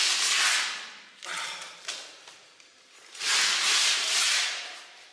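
Stiff fabric of a tight powerlifting deadlift suit rubbing as its shoulder straps are peeled down off the lifter: two long rubbing sounds about three seconds apart, with two short scuffs between them.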